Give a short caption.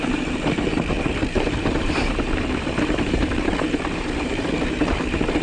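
Mountain bike riding over a dirt and rocky trail: a steady rolling rumble and rattle from the tyres and bike on the ground with a constant hum.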